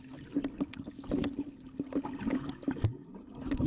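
Water splashing and gurgling right at the microphone, with irregular sharp pops and knocks over a steady low hum; the loudest knock comes about three seconds in.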